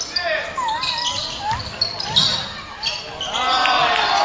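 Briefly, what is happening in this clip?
Basketball game sounds in a gym: a ball bouncing on the hardwood court, with shouting voices from players and spectators.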